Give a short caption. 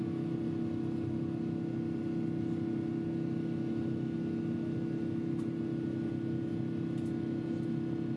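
Cabin noise of a Boeing 777-300ER climbing after takeoff: the GE90 turbofan engines' loud, steady drone with a strong low hum and fainter higher tones, with a few faint clicks.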